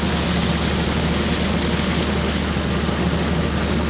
the sounds of the machinery next to the building where are cleaned the ash waters running from the chemopetrol factory Zaluží